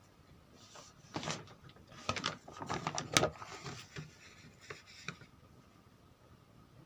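Sheets of paper being handled and turned over, rustling and crackling in a run of quick, sharp sounds. It starts about half a second in and stops a little before the end.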